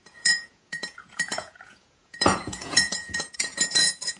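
A teaspoon clinking against a glass teacup: a few light ringing taps, then a quick run of clinks like stirring from about halfway through.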